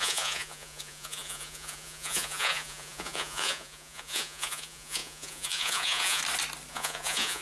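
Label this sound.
vacuum cleaner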